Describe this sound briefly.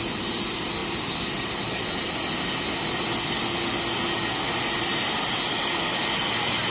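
Boeing 747-430 with its four General Electric CF6-80C2 turbofans running at taxi power: a steady jet rumble with a high turbine whine.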